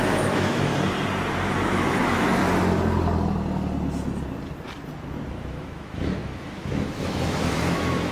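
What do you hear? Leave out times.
Honda VTR250's 90-degree V-twin idling steadily through a WR'S aftermarket silencer.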